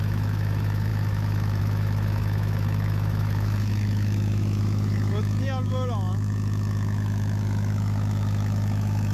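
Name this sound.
tractor engine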